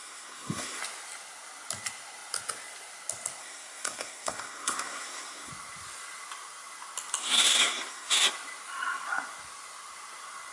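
Computer keyboard keys pressed one at a time in short runs of clicks while a password is typed. About seven and a half seconds in come two louder rushes of noise, a longer one and then a short sharp one.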